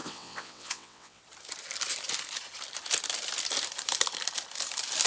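Sheets of patterned craft paper rustling and crackling as they are handled and leafed through, with a sharper click near the end.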